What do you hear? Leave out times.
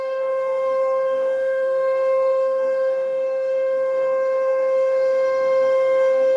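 American Signal Tempest T-128 outdoor warning siren sounding a steady alert signal, holding one pitch throughout.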